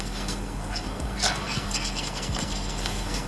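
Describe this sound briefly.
Felt-tip marker dabbing and scratching on paper as small dots are drawn, a scatter of short soft ticks over a steady low hum.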